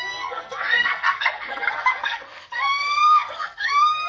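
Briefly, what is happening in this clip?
Young women screaming and laughing together: several long, high-pitched shrieks one after another, with laughter in between.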